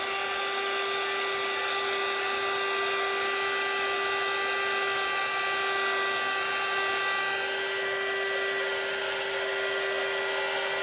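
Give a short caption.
Handheld electric heat gun running steadily over freshly poured resin in coaster molds: a constant motor whine over the rush of blown air.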